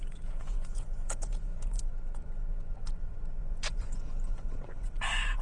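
Light clicks and rattles as a red plastic cup is handled and drunk from, over the steady low hum of a car cabin, ending in a short breathy exhale after the sip.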